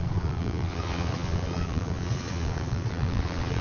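Small waves washing in over a shallow, rocky shoreline, a steady rush of surf with wind rumbling on the microphone.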